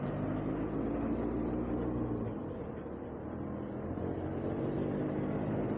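A light truck and then a large coach bus driving past close by: a steady engine drone, with the engine tone changing about two and a half seconds in as the bus comes through.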